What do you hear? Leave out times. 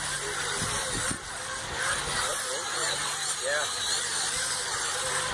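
Electric RC scale truck running on a 6S battery, its motor whining and rising and falling with the throttle as it churns through mud and water, with background voices throughout.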